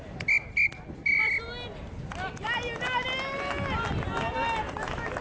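Referee's whistle blown three times about half a second in, two short blasts then a longer one, followed by several voices shouting and calling across the field.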